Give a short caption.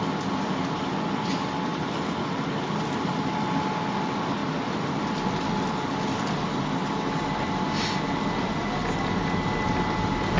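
Keihan 800 series train running, heard from inside the car: a steady rumble of wheels and motors on the track.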